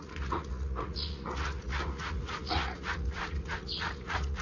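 Bernese Mountain Dog panting, a quick even run of about five breaths a second.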